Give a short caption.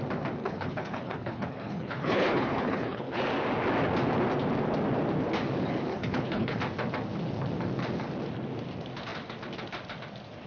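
Heavy rainstorm on an old film soundtrack: steady rain.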